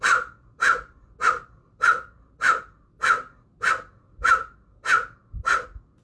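Kundalini breath of fire through an O-shaped mouth: about ten sharp, rhythmic exhales, roughly one every 0.6 seconds, each pushed out by a navel pulse in time with a stroke of the fist.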